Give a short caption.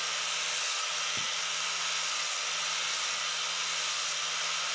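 TOTAL electric angle grinder running steadily with an abrasive disc held against the edge of a hardwood slab, grinding and sanding the wood.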